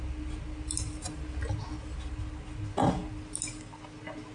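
A few computer mouse clicks, the loudest one about three seconds in, over a faint steady hum.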